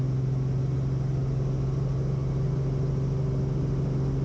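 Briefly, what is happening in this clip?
Helicopter engine and rotor running steadily, with a low, rapid rotor beat underneath.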